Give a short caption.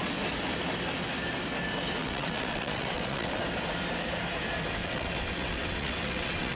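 Union Pacific manifest freight train rolling past: covered hoppers, boxcars and tank cars going by, their steel wheels on the rails making a steady rumble and clatter.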